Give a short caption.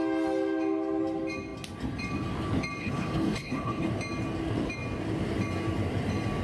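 A train's horn sounds four blasts.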